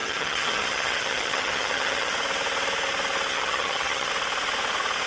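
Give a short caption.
Metabo STE 70 electric jigsaw.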